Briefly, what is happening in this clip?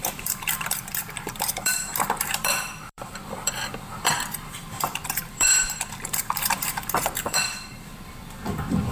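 Metal spoon clinking and knocking against a mixing bowl of egg, tomato and onion as the mixture is stirred.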